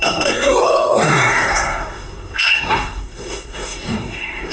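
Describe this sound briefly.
Hard objects clinking.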